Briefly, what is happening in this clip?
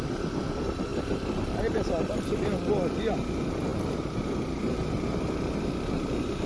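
Honda Bros 150's single-cylinder four-stroke engine running at a steady pace while the motorcycle is ridden, heard from the saddle.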